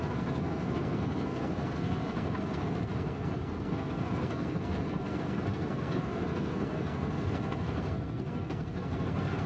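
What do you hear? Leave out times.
Bucket-chain clay dredger running: its large diesel motor drones steadily under a continuous rattle of the circulating chain and buckets as it digs clay.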